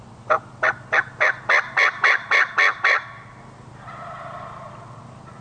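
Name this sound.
turkey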